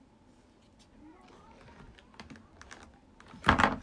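Light taps and clicks of typing on a smartphone's touchscreen keyboard, a scattered run of small clicks, followed near the end by a short, much louder burst of handling noise.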